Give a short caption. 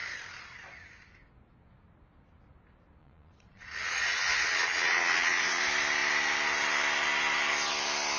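Power drill boring into a ceiling overhead.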